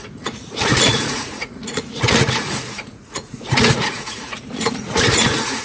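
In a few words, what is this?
lawn mower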